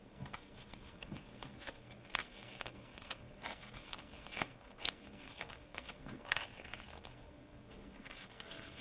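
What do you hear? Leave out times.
Clear plastic binder pocket pages rustling and crinkling as trading cards are slid in and out of the sleeves and a page is turned, with scattered soft clicks and taps.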